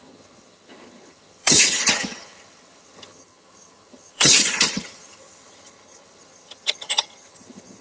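Two gunshots about three seconds apart, each with an echoing tail that dies away over about half a second. A few lighter clicks follow near the end.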